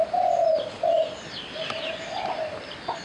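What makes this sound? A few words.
chicken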